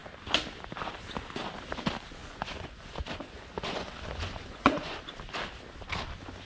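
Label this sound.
footsteps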